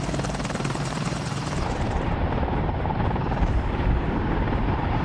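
AH-64 Apache attack helicopter flying, its rotor blades beating in a rapid steady pulse over the whine of its turboshaft engines.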